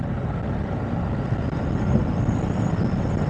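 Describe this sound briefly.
BMW F 750 GS motorcycle's parallel-twin engine running steadily while cruising in fifth gear and gently gaining speed, mixed with wind and road noise.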